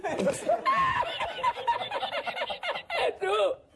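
A man laughing hard, in long high-pitched bursts with short breaks between them.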